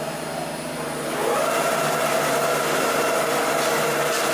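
Spindle of a homemade Bassotta CNC milling machine running with a steady whine. About a second and a half in the pitch rises and the sound gets louder, then holds steady. Two short sharp ticks come near the end.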